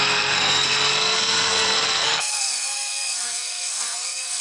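Restorer handheld drum sander with its sanding drum wheel running against the corner of a new wood beam, a steady motor whine over sanding hiss as the edge is worn round to look aged. About halfway through the sound abruptly thins and the pitch starts to waver.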